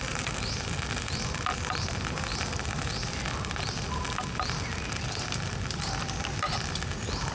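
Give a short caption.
Crabs sizzling in their shells on a wire grill over charcoal as sauce is spooned into them, with scattered sharp clicks and pops at irregular moments.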